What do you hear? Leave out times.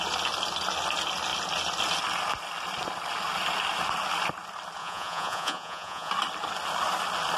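Rabbit leg pieces deep-frying in hot oil: a steady bubbling sizzle.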